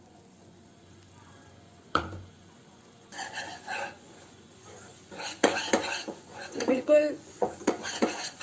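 Wire whisk clicking and scraping against a nonstick pan, working milk powder into condensed milk and ghee in quick irregular strokes. It starts after a quiet opening and a single knock about two seconds in.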